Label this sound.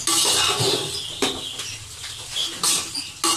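spatula and pot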